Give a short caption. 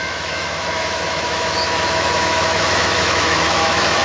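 Union Pacific diesel freight locomotives passing close by, their engines running under power and the wheels rolling on the rails. The rumble grows steadily louder as the lead units go past.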